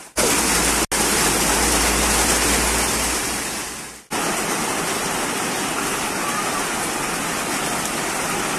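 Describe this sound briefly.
Steady rain falling, an even hiss.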